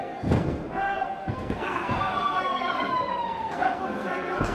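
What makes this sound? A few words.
wrestling ring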